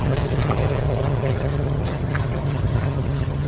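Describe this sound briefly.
Wind rumbling on the microphone over water splashing and sloshing, with scattered small splashes and knocks.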